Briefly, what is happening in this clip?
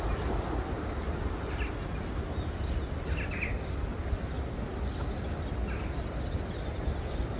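Steady low outdoor rumble and hiss, with a few short, high bird chirps scattered through it.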